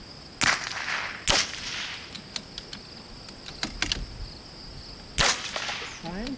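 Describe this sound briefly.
Two .22 LR bolt-action rifles, a Savage B22 Precision and a Vudoo V22, firing single shots.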